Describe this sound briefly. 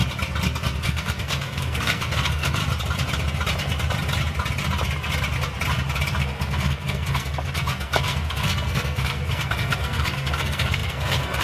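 1971 Chevrolet Chevelle's V8 engine, fitted with a new Edelbrock Performer intake and Edelbrock carburetor, running steadily.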